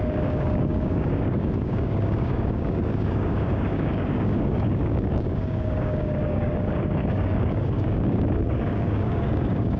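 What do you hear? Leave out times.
Radio-control model airplane's engine and propeller running, picked up by a camera on the plane and mixed with heavy wind rush in flight.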